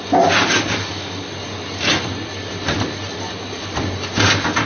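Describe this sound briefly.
A cutter blade scraping around a pivot to score a circle into a sheet of sunmica (decorative laminate), in runs of short rasping strokes with pauses between them.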